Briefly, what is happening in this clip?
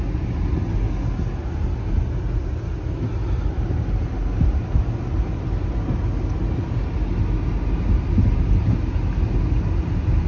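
Car driving along a snow-covered, slushy road, heard from inside the cabin: a steady low rumble of engine and tyres.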